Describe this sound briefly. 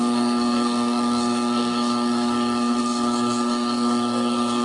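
LM386 breadboard amplifier with its potentiometer ungrounded and no audio input, sending a loud, steady, distorted buzz with hiss and crackle through its speaker. Ungrounded like this, the amplifier picks up stray signal and behaves as a very distorted radio.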